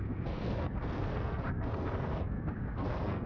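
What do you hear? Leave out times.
Heavy wind buffeting on the camera microphone while riding a wing foil.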